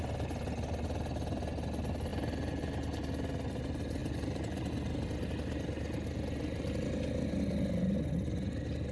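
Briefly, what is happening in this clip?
Small outboard motor on an inflatable dinghy running steadily.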